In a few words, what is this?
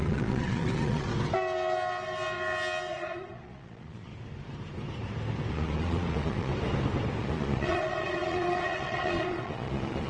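freight train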